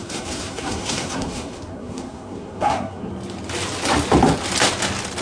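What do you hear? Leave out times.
Plastic packaging bags crinkling and rustling as vacuum-cleaner accessories are unwrapped and lifted from a cardboard box, with scattered sharp clicks and knocks of the plastic parts.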